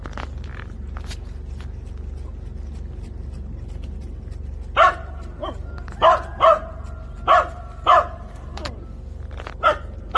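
A dog barking off-picture: a run of about ten short, loud barks, mostly in pairs, starting about halfway through.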